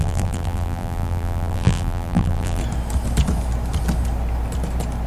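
Typing on a computer keyboard: a run of irregular key clicks, one louder about one and a half seconds in, over a steady low hum.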